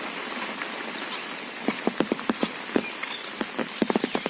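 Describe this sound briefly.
Steady rain falling.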